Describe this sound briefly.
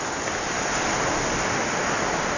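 Sea waves washing onto a beach.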